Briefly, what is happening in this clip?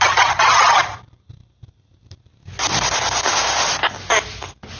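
Loud hissing, crackling noise, chopped and uneven.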